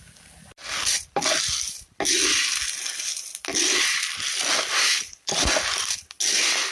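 Coffee beans roasting in a clay pan, stirred with a wooden spatula: a dry scraping, rattling rustle of beans against the clay. It comes in short stretches that cut off abruptly, with a few sharp clicks.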